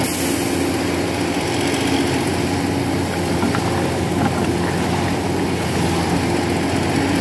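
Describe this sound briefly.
Scania 164L 580's V8 diesel engine idling steadily, the truck standing still with its trailer loaded with iron ore.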